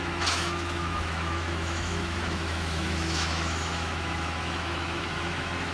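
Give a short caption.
Hydraulic excavator's diesel engine running steadily under load while it digs and swings coal.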